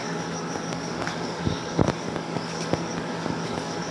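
Outdoor ambience of insects, a steady high-pitched buzzing or chirring, over a low steady hum. A few light knocks stand out, the loudest about halfway through and another a second later.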